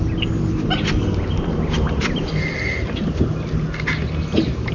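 Steady low hum of a bass boat's bow-mounted electric trolling motor, with scattered light clicks.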